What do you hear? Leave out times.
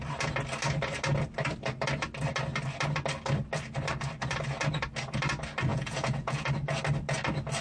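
Ratchet wrench with a deep socket clicking rapidly as a long-threaded air-conditioner mounting bolt is backed out.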